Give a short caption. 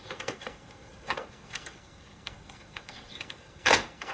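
Plastic instrument-cluster trim panel on a 2005 Chevy Monte Carlo dash being pried and worked loose by hand: scattered clicks and knocks of plastic.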